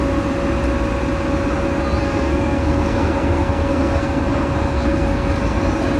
Trg Svobode, Maribor, Slovenia - maribor2012 landmark: cona b
on several sites in the city for maribor2012 european capital of culture there are large inflated lit globes on trapezoidal wooden constructions. they are kept inflated with a constant fan that blends with the surrounding soundscape.
14 June 2012, ~18:00